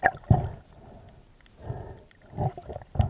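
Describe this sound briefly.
Muffled underwater sounds picked up by a camera held under the water: bubbling and water movement, with irregular knocks and clicks.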